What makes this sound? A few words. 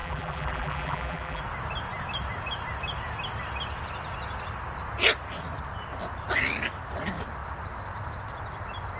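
puppy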